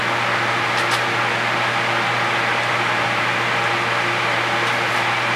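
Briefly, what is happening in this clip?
Steady background noise: an even hiss over a low steady hum, with a few faint ticks.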